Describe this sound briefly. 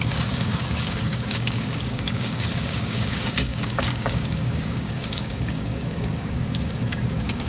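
Pork fat sizzling and crackling in a hot pan, with many small pops and spits over a steady low hum.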